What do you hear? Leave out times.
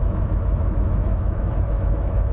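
Volvo semi-truck heard from inside the cab while driving: a steady low rumble of diesel engine and road noise.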